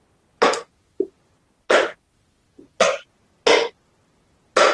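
A spatula scraping thick cake batter out of a glass mixing bowl into a glass baking dish: five short strokes about a second apart, with silence between.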